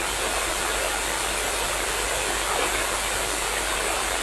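Steady radio hiss from a software-defined radio receiver tuned to the International Space Station's 2-metre amateur downlink near 145.800 MHz, with no voice on the channel between transmissions.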